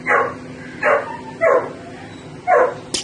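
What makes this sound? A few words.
dog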